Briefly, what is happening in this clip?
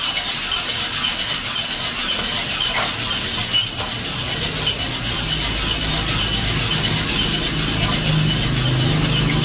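Coffee beans tumbling and rasping inside a hand-cranked wire-mesh drum roaster as it is turned, a steady dry rustle with fine rapid ticks.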